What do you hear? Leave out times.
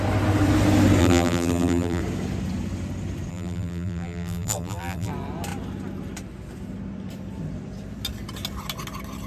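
Passing road traffic.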